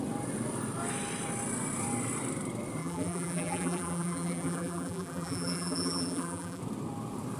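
Busy road traffic: vehicle engines running and passing steadily, with voices in the background.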